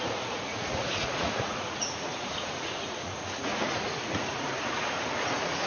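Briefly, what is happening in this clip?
Rushing whoosh of huge flocks of swifts, the cave's 'swallows', dive-bombing into the cave shaft. It swells and eases like surf.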